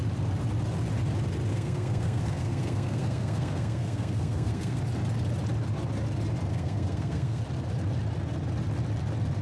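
Dirt-track Modified race cars' V8 engines running together as the field circles the oval, a steady, loud, continuous drone.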